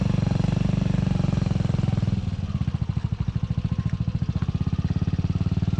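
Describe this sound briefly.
Honda TMX125 Alpha motorcycle's single-cylinder engine running at low speed, rising and falling gently in pitch a couple of times.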